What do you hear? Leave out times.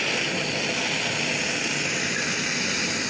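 Handheld gas torch burning with a steady hiss, its flame heating the bushing on a washing-machine transmission shaft so the metal expands and the bushing loosens.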